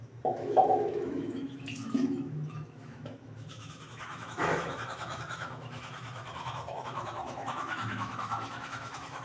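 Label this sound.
toothbrush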